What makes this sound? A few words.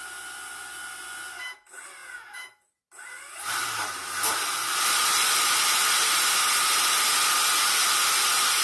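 ducted fan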